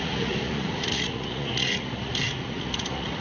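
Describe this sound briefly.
Ratchet wrench clicking in about six short bursts as the clutch pressure plate bolts are tightened onto the flywheel, over a steady low background hum.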